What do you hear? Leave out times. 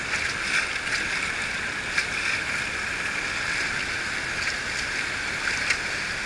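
Steady rush of river water around a whitewater raft, with faint, scattered splashes and knocks now and then.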